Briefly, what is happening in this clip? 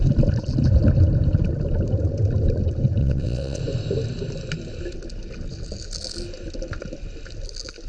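Underwater recording of a scuba diver breathing through a regulator: exhaled bubbles rumble and gurgle in repeated long bursts with quieter gaps between breaths.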